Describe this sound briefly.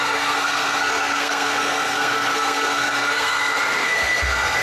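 Conair Ionic Conditioner hand-held hair dryer running steadily: a constant blowing hiss with a steady high whine.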